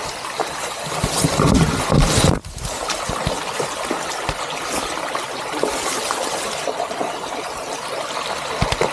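A small stream trickling and running steadily. About one and a half seconds in, a quick cluster of loud knocks is the loudest thing heard.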